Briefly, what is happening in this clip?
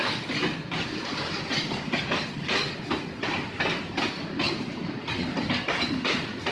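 Freight train's grain hopper wagons rolling past, their wheels clattering over the rail joints in a steady run of clicks.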